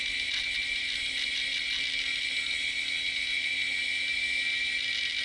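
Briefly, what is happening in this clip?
Quantum ProDrive LPS 230 MB hard drive seeking with a rapid, continuous clatter of fine ticks over a steady high whine, busy reading while the computer boots.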